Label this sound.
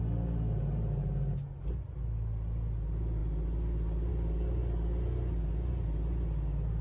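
truck engine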